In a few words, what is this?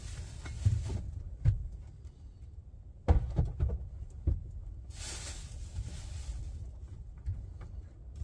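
handling noise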